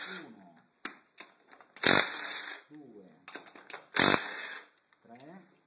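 Cordless impact driver running in three short bursts, at the start, about two seconds in and about four seconds in, loosening the wheel nuts of an ATV wheel.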